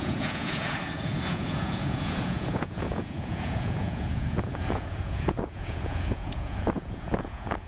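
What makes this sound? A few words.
jet airliner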